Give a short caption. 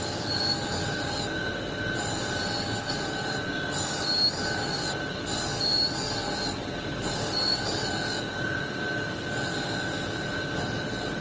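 Tool and cutter grinder's cup wheel running with a steady whine.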